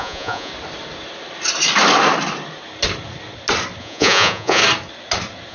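Meat cleaver chopping roasted chicken on a wooden chopping block: a run of six or seven sharp knocks, about one every half second, in the second half. A louder noisy burst of about half a second comes just before the chopping starts.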